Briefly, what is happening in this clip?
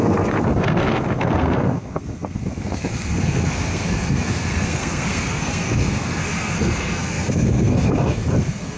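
Twin Caterpillar 16-cylinder turbocharged diesels of a Damen ASD 2411 harbour tug running as the tug manoeuvres close by, with a steady low hum, under wind noise on the microphone.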